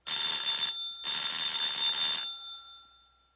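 An electric bell rings twice, a short ring and then a longer one, its tone lingering and fading for about a second after the second ring stops.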